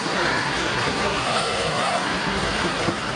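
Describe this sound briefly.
Steady, loud noise of running vehicles and traffic in a covered car drop-off area, with a low hum beneath it.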